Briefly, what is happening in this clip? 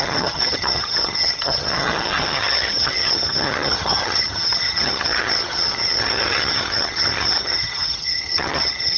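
A steady chorus of night insects, with one high, evenly pulsing trill, over intermittent rustling and crinkling as a sheet is spread out beside a tent and feet move through leaf litter.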